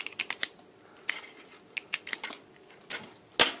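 A string of small sharp plastic-and-metal clicks as a USB stick's plug is pushed into and worked in the ports of a metal slot-plate USB bracket. The clicks come quickly at first, then scattered, with the loudest one shortly before the end.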